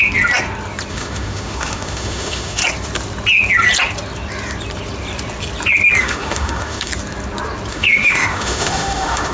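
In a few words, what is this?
crow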